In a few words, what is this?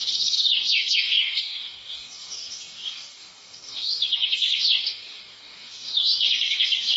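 bird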